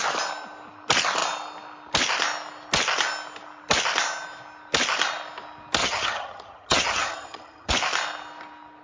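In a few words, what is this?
carbine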